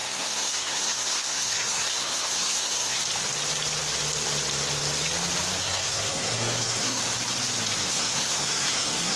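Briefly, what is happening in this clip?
Heavy rain pouring steadily on palm fronds and pavement, a dense even hiss.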